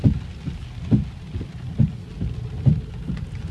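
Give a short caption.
Heavy rain pouring down steadily.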